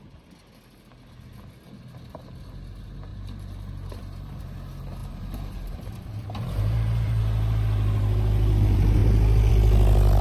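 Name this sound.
car engine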